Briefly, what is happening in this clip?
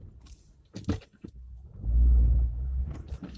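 Daihatsu Terios picking its way through deep snow ruts, heard from inside the cab.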